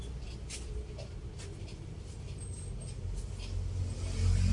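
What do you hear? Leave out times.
Handling noise from a handheld phone camera as it pans.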